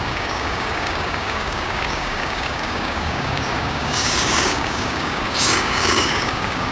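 A person slurping ramen noodles twice, a short hissy suck about four and a half seconds in and another about a second later, over a steady rushing hiss.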